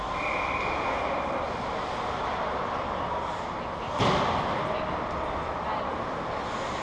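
Live ice hockey game heard from rinkside behind the goal: steady rink noise of skates and play, with voices calling out. A sharp loud knock comes about four seconds in.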